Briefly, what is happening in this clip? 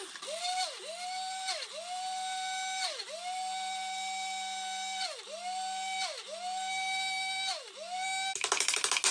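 Electric blade spice grinder running on dry seeds.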